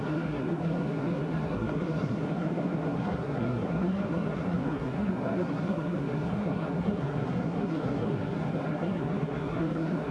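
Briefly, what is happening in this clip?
Armoured vehicles' diesel engines idling.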